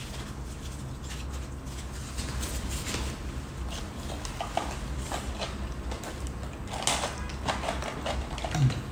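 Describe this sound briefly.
Close-up eating sounds: chewing and noodle slurping, with the crinkle of an onigiri's plastic wrapper being peeled off and scattered sharp clicks of a fork on a plastic food tray.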